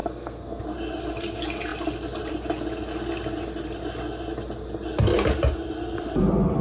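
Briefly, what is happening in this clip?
Hot coffee poured from a glass drip-coffee-maker carafe into a ceramic mug, a steady trickle filling the cup, after a clink as the carafe is lifted out.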